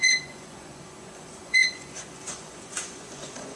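Life Fitness treadmill console beeping as its keypad buttons are pressed: two short beeps in quick succession right at the start, and a third just under two seconds in, followed by a few faint clicks.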